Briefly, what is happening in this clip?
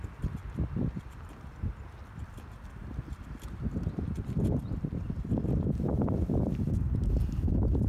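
Handheld phone microphone picking up the walker's own movement.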